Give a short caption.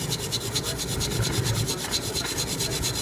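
A wooden back scratcher rubbed quickly back and forth over a cat's fur: a soft scratching rasp in fast, even strokes.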